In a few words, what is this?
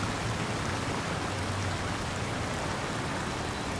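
rain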